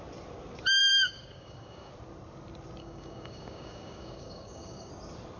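One short, high, steady-pitched fiep, about a second in, blown on a roe deer call. It imitates a doe's contact call to lure a roebuck during the rut.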